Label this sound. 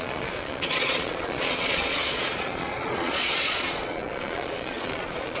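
train wheels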